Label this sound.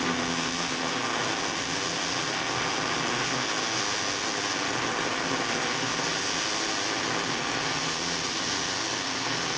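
welder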